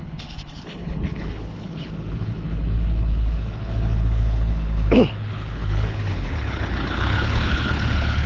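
Ice cream van's engine running as the van drives up and past close by, the chimes silent for the moment. A brief sharp sound about five seconds in.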